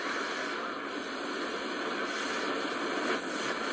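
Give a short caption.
Steady shortwave static hissing from the speaker of a Sony ICF-F12S portable radio, with no station coming through as the dial is tuned between stations. A few faint crackles sit in the hiss.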